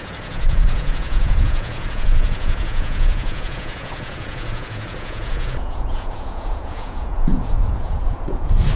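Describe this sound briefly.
Hand sanding of a painted car body panel with a sanding block: steady, rapid back-and-forth rubbing and scratching strokes.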